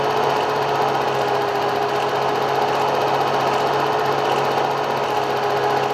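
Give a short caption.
Steady mechanical whirring and clatter of a film projector running, with a steady hum, unchanging throughout.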